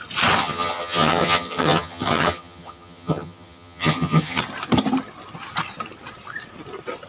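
Handling noise from a woven plastic sack and a wire-mesh fish trap: several rustling bursts in the first two and a half seconds, then scattered knocks and clicks.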